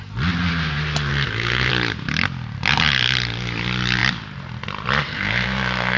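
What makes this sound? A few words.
voices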